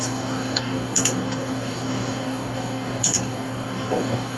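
A few faint, short clicks from a computer's keyboard and mouse, single and in close pairs, as a web login is submitted, over a faint steady low hum.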